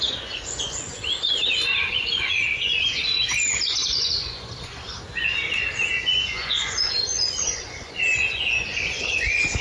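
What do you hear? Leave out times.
Several birds singing in a faint mixed chorus of chirps and warbles.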